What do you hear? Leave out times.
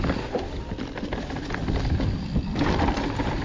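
Mountain bike running downhill over a rough dirt trail: wind rushing over the microphone mixed with the steady rumble and rattle of the tyres and bike on the ground.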